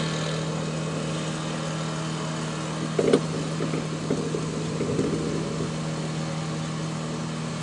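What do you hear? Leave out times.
Engine of a Norman 20 Conquest cabin cruiser idling steadily, with a few light knocks scattered through.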